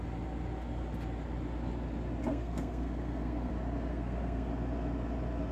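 A steady low mechanical hum, like a fan or air handler running, with a few faint clicks about a second and two to three seconds in.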